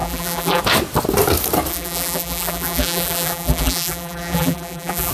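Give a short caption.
Packaging being handled while an air purifier is unboxed: irregular rustling and crinkling with a few sharper taps and clicks.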